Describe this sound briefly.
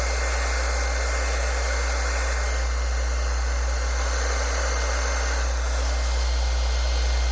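Handheld hair dryer blowing steadily, with a strong low hum underneath, as it warms cast vinyl wrap so the film softens and can be pressed into the body's contours.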